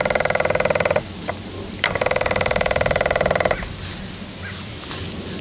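An animal's call: two loud, fast-pulsing buzzy trills, the first lasting about a second and the second about a second and a half, with a sharp click just before the second.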